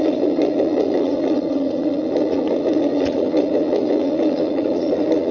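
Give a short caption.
A small motor running steadily with a constant whine and a rapid buzz underneath, holding the same pitch throughout.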